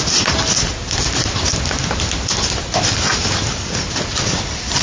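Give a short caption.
Clear plastic shrink-wrap on a DVD box set being torn open and crinkled by hand.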